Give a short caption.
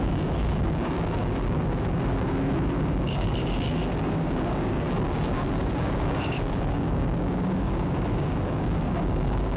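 A vehicle engine idling steadily under a constant loud hiss, with a few short, high beeps.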